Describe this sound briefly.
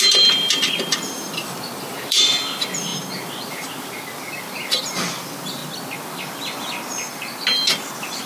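Brake hold-down spring tool clicking and clinking against the steel retainer cups and springs of a drum brake's shoes as it is fitted over them and twisted. The sharp metallic clicks come in irregular bunches.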